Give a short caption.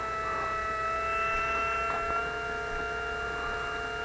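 Electric motor and propeller of an FMS 1700mm P-47 radio-controlled model plane running at steady partial throttle: a steady whine of several pitches that shifts only slightly.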